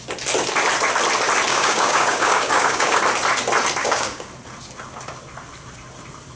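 Audience applauding, starting about half a second in and lasting about four seconds before it stops.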